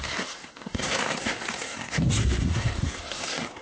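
Rustling and crinkling of a tarp and burlap wall, with scraping close to the microphone. A louder dull low thumping starts about two seconds in and lasts around a second.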